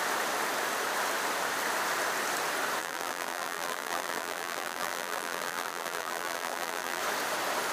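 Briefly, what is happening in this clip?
Shallow creek water running over rocky riffles, a steady rush.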